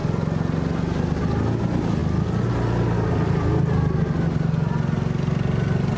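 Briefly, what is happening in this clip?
Yamaha Rhino side-by-side utility vehicle's engine running steadily while driving along a dirt trail.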